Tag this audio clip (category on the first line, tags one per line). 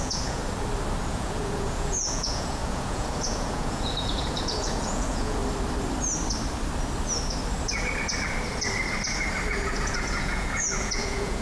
Soundscapes > Nature
data-to-sound
soundscape
modified-soundscape
phenological-recording
artistic-intervention
natural-soundscape
field-recording
raspberry-pi
sound-installation
Dendrophone
alice-holt-forest
nature
weather-data